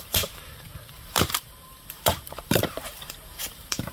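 Firewood being split by batoning a knife: a baton striking the knife's spine gives three loud, sharp knocks about a second apart, followed by a few lighter knocks.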